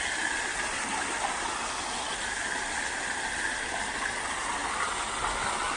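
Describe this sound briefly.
Fountain jets splashing into a stone basin: a steady rush of falling water.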